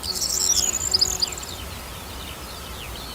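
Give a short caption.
Birds singing in open countryside, many quick falling chirps.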